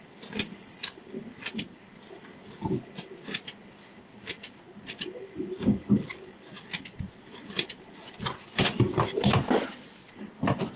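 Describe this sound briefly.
Scissors blades opening and closing in a series of sharp, irregular snips and clicks.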